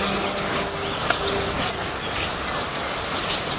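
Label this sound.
ambient noise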